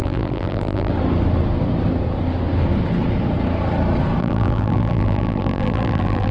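A steady, loud engine drone with a constant low hum.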